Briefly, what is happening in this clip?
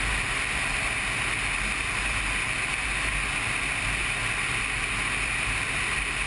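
Motorcycle cruising at a steady speed: engine and wind noise blend into one even rush that holds steady, with no change in speed or gear.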